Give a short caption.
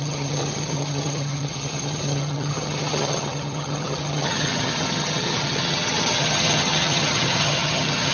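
Outboard motor of a Rota Fisher 6.60 boat running steadily underway, with water noise around the hull.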